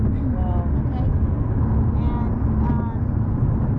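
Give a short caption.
Road and engine noise inside a car's cabin while it drives at highway speed, a steady low rumble, with indistinct talking from the passengers over it.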